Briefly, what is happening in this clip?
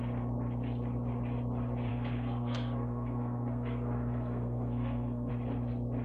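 Steady low electrical hum, typical of mains hum in a sound or recording system, with faint irregular ticks from the room over it.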